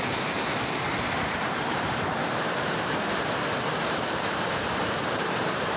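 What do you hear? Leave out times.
Waterfall: a steady rush of falling water.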